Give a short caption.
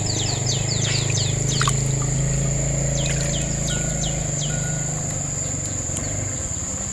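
Rural outdoor ambience: a steady high-pitched insect buzz with scattered short bird chirps.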